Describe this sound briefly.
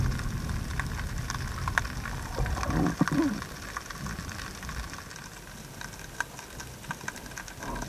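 Underwater ambience through an action camera's housing.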